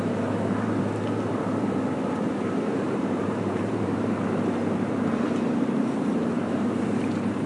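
A steady low engine hum over general outdoor noise, unchanging throughout.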